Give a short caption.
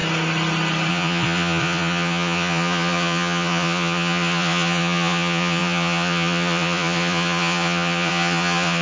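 Electric woodworking jointer running with a steady, constant-pitch motor hum while boards are fed across its cutterhead, adding a hissing cutting noise.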